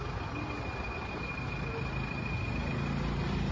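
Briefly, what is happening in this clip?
Street traffic: motor vehicle engines running.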